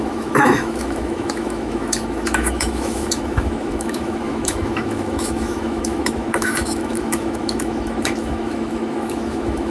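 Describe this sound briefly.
Scattered clinks and taps of a stainless-steel bowl and dishes while people eat.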